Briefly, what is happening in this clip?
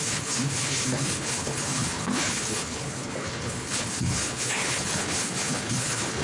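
Gloved hands rubbing and pressing pizza dough on a floured stainless-steel table, a steady scratchy friction sound. A few sharp knocks on the table.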